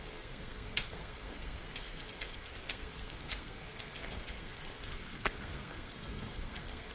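Computer keyboard being typed on: faint, irregular runs of short key clicks.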